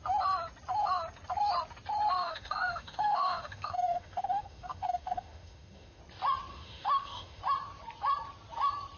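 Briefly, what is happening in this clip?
White-breasted waterhen calls played as a hunting lure.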